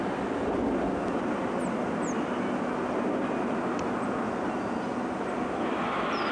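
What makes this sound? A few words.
diesel engine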